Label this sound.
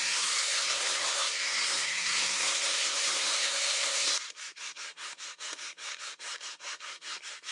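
sandpaper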